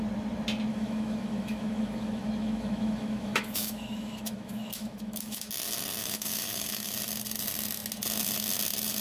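Wire-feed welder arcing on steel rail: a few short crackling tacks about three and a half seconds in, then a continuous crackling hiss of a weld bead for about four seconds that cuts off near the end. A steady low hum runs underneath throughout.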